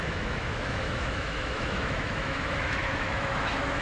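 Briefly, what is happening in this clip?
Heavy wind buffeting the microphone of a camera carried by a rider going down a road, a steady rumble and hiss.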